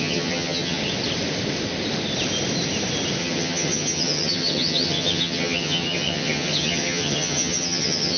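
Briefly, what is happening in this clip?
Shallow rocky stream rushing steadily, with birds calling over it in repeated runs of short high notes that step down in pitch.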